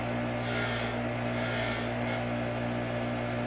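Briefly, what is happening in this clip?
Bench grinder running with a steel wire wheel: a steady motor hum under a scratchy rasp that swells and fades as a small steel part is held against the side of the spinning wheel to clean it.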